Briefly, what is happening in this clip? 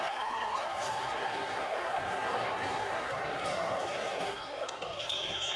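Basketballs bouncing on a hardwood gym floor, repeated sharp knocks, among indistinct voices echoing in a large gym.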